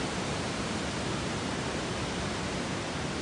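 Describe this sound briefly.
Steady, even rush of the Tambre river's flowing water.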